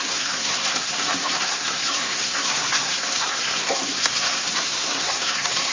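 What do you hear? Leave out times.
Waterfall: a steady, unbroken rush of falling water splashing into a pool.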